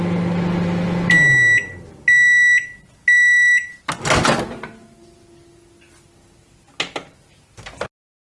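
Microwave oven running with a low hum that winds down as it stops, then three high end-of-cooking beeps about a second apart. A loud clunk as the door opens follows, then two lighter clicks near the end.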